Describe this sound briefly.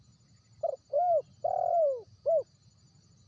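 Spotted dove cooing.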